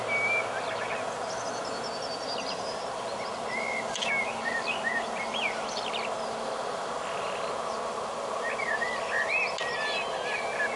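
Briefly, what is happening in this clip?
Small birds chirping and singing over a steady background hum.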